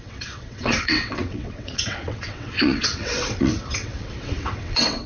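Metal spoons clinking against ceramic bowls and a metal tray during a meal: scattered light clinks and taps, one every half second to a second, with a sharper clink near the end.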